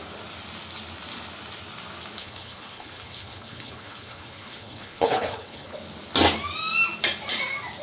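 Chopped tomatoes and onions frying in hot oil in an iron kadhai, a steady sizzle. In the last three seconds, louder sudden sounds and a pitched call that bends in pitch cut in over it.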